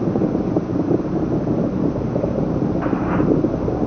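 Steady low rumble of a distant space shuttle launch heard from the ground, with a brief higher-pitched sound about three seconds in.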